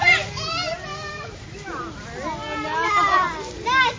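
Children playing: several high-pitched children's voices calling and chattering over one another.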